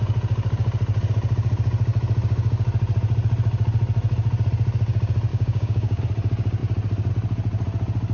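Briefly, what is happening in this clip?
Yamaha WR250R's single-cylinder four-stroke engine idling steadily.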